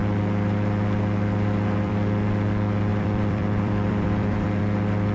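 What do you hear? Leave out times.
Light aircraft's engine and propeller running in flight: a loud, steady low drone with no change in pitch.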